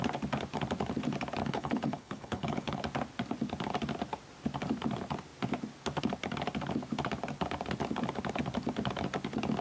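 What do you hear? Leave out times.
Steady, fast typing on a Varmilo Minilo75 mechanical keyboard fitted with Kailh Prestige silent switches, the dampened switches giving soft, muffled keystrokes.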